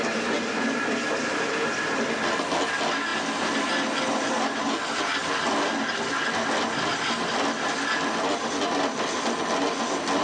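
A bowl blank being cut on a VB36 bowl-turning lathe, the tool shearing the spinning wood with a steady, loud hiss and dense fast ticking.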